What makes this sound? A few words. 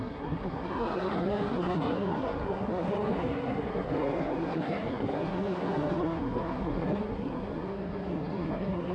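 ocean waves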